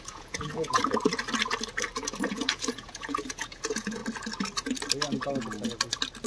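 Thick jeevamrutham slurry (liquid organic fertilizer of dung, jaggery and flour) pouring and splattering out of a woven basket into a plastic barrel, with people talking in the background.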